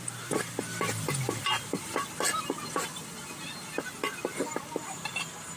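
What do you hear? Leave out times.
Metal ladle clinking and scraping against an aluminium cooking pot as curry is stirred.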